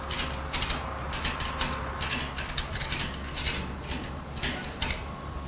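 Sharp metallic clicks, a few a second at an uneven pace, from a hand-worked ratchet winch or lever hoist on the chain used to turn a steel boat hull; they stop about a second before the end.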